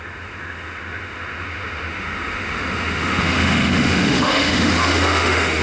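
Class 628 diesel multiple unit passing over a level crossing: diesel engine hum and wheel-on-rail noise growing louder as it approaches, loudest about four seconds in and staying loud as it goes through.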